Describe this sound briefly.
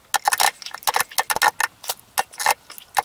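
1928 Olivetti M20 manual typewriter typing rapidly: quick clicks of the type bars striking the platen, stopping briefly a few times.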